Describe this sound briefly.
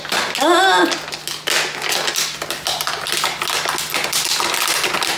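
A pencil sharpener being taken out of its packaging by hand: rapid, irregular clicks and rattles.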